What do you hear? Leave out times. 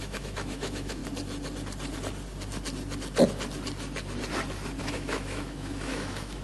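A spiky massage ball rubbing over a piglet's bristly back, a faint, rapid scratchy rubbing.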